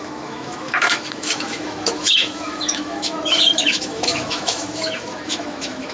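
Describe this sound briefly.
Cage birds in a wire aviary giving short scattered chirps, with sudden bursts of wing fluttering and rustling.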